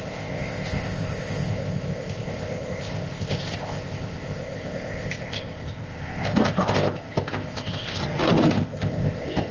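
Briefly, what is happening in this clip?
Potato chips frying in a deep well of hot oil with a steady sizzle and hum.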